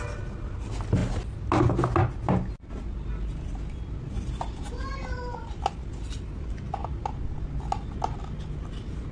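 Small wooden miniature furniture being handled: a quick cluster of louder wooden knocks about one and a half seconds in, then scattered light clicks as the tiny cabinet doors of a miniature kitchen island are opened and closed.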